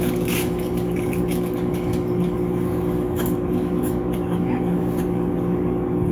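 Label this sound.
puppy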